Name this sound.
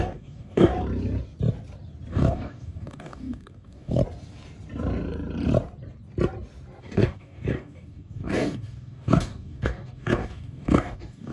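pig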